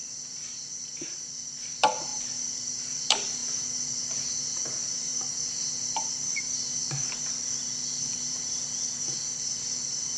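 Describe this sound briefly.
Crickets chirring steadily in a high, finely pulsing drone, over a low steady hum. A few soft knocks stand out.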